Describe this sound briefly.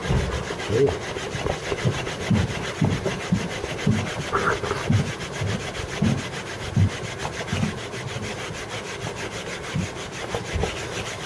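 Wood rubbing against wood in repeated strokes as a hand-worked friction fire set is driven to make an ember.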